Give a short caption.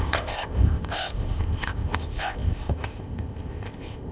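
A fishing rod and single-action drum reel handled close to the microphone: scattered clicks, rubs and creaks.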